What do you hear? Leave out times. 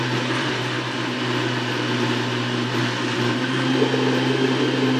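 Countertop blender running steadily, puréeing carrot ginger soup.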